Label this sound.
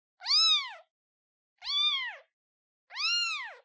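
kitten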